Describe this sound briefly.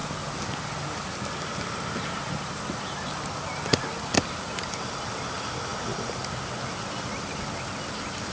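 A horse trotting on a sand dressage arena, its hoofbeats soft and faint under steady outdoor background noise with a low hum.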